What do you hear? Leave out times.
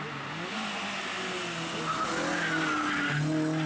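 VW Lupo hill-climb car taking a hairpin and accelerating hard, its engine pulling up steadily through the revs.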